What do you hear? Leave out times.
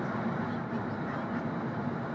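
Cabin running noise of a W7 series Shinkansen travelling at speed: a steady rushing rumble with a constant low hum underneath.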